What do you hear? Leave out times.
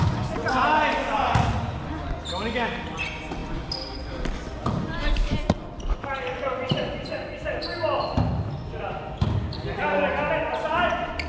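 Indoor volleyball play in a gymnasium: sharp hits of the ball and players' footsteps on the hardwood floor, mixed with players' shouts and calls, all echoing in the large hall.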